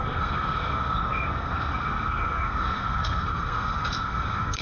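Birds chirping over a low steady rumble and a thin, steady high hum, with one sharp chirp near the end.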